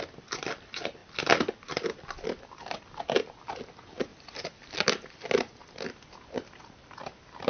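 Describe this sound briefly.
Labrador retriever mix dog crunching and chewing a duck neck bone treat.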